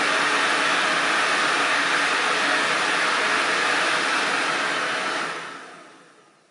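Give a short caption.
Electric air blower forcing air through a homemade gas turbine, a loud steady rush of air as the turbines and gearbox output shaft spin unpowered and unlubricated.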